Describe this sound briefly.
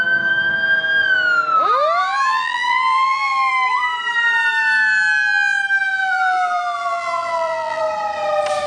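Sirens on fire apparatus responding to a structure fire, several sounding at once.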